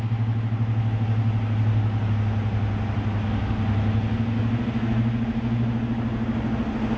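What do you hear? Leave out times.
Dubbed recording of a full-size diesel locomotive engine running steadily.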